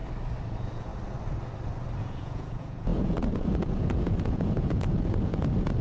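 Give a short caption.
On-the-road riding noise from a KTM Duke 390 motorcycle: its single-cylinder engine runs at steady cruising speed under a low rush of wind and road noise, with vehicle horns tooting in traffic.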